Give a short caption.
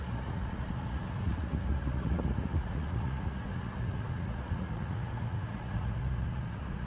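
CrossCountry Class 220 Voyager diesel multiple unit running at the platform, its underfloor diesel engines giving a steady low drone.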